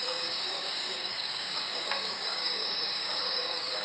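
Night insects singing steadily: a continuous high-pitched shrill with a quicker pulsing chirp a little lower down.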